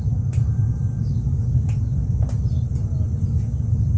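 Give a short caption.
Steady low outdoor rumble.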